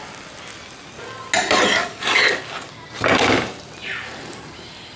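Steel spatula scraping and clinking against an iron griddle pan as it is worked under a frying paratha: a sharp clink about one and a half seconds in, a few scrapes after it, and a louder scrape a little after three seconds.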